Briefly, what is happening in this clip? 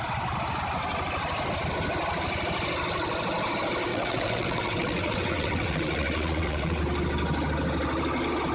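Large multi-cylinder MAN engine running steadily.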